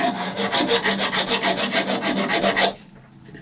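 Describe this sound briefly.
A hand file scraping back and forth across the base of a cow horn in quick, regular strokes, thinning the thick base down to match the rest of the horn.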